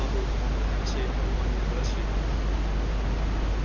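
Steady hiss of background noise with a low hum underneath, even and unchanging, with no distinct sound event in it.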